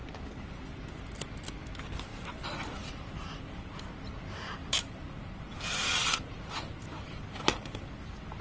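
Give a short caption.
Plastic Wizen DX AFJ-70 compact film camera being handled: scattered small clicks and rubbing of its plastic body.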